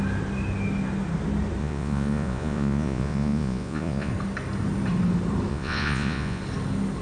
erkrath, neandertal, museum - mettmann, neandertal, museum
soundmap: mettmann/ nrw
indoor soundinstallation, exponat bescgallung, ambiente im naturhistorischen museum neandertal
project: social ambiences/ listen to the people - in & outdoor nearfield recordings